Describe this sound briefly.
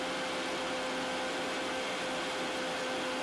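Electric mixer-grinder running at one steady speed, blending a liquid mixture in its plastic jar: an even motor whir with a constant hum under it.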